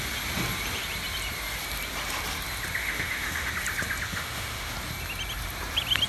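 Soft bird chirping over a faint, steady outdoor background hum. A short rapid trill of calls comes about halfway through, and a few quick high chirps near the end.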